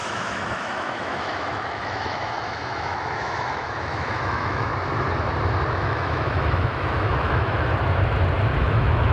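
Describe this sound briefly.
Boeing 787-8 Dreamliner's twin turbofan engines on landing.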